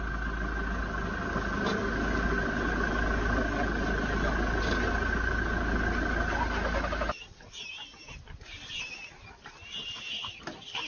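A safari vehicle's engine idles steadily under a steady high whine and then cuts off abruptly about seven and a half seconds in. A quieter outdoor background follows, with short high chirps and a falling call near the end.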